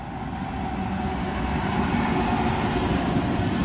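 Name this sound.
freight train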